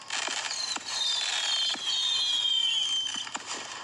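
Fireworks going off: several high whistles at once, falling in pitch over about three seconds, with a few sharp pops around them.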